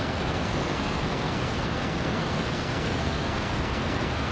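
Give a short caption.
Loud, steady rush of wind over the microphone of an open-cockpit AutoGyro MTOfree gyroplane in flight, with the drone of its engine faintly underneath.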